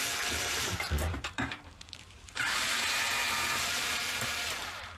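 Small cordless electric screwdriver running to back out Torx screws from a dishwasher's door: the motor whirs for about a second, a few light clicks follow, then it runs again for about two and a half seconds and winds down.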